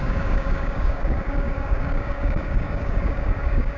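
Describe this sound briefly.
Engwe EP-2 500 W fat-tyre e-bike at full assist, at about 25 mph: steady wind rush and tyre rumble, with a thin, steady whine from the electric hub motor.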